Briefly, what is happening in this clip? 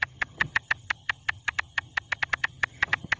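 Smartphone on-screen keyboard typing clicks.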